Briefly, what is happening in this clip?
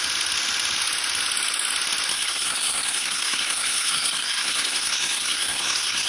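Steady hiss of noise, strongest in the high range, with no pitch or beat.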